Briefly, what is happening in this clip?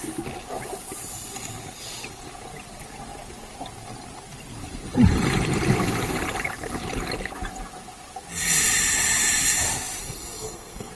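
Scuba diver breathing through a regulator underwater.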